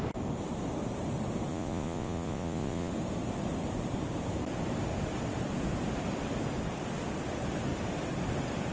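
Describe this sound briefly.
Waterfall in heavy flow: a loud, steady rush of falling water.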